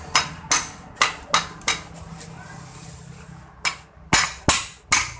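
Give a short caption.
Hammer tapping the metal end cover of an electric motor to seat it onto the housing.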